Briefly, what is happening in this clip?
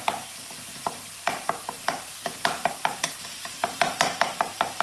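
A spatula stirring and scraping in a pan of frying shredded pork ham, in quick runs of knocks with short pauses, over a steady sizzle.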